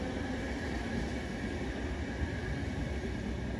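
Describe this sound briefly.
ÖBB Class 4020 electric multiple unit pulling away.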